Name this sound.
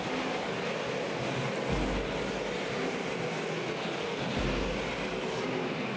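race car engines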